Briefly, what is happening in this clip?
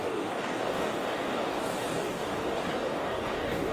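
R62A subway train running out of the station into the tunnel, a steady loud rumble of steel wheels on rail echoing off the station walls.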